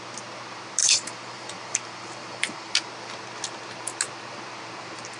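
Small Phillips screwdriver taking the mounting screws out of a 2.5-inch laptop hard drive: scattered light metal clicks and ticks, the loudest a quick cluster about a second in.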